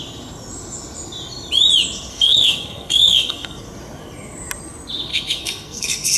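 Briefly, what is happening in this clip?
Wild songbirds singing in woodland.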